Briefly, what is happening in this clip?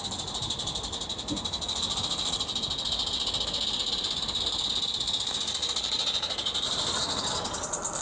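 Roundhouse 'Dylan' live steam garden-railway locomotive running light engine, drawing near and passing close with rapid, even beats and wheels running on the track.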